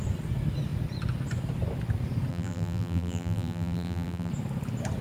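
Steady low, uneven rumble of open-air background noise, with a few faint short high chirps scattered through it.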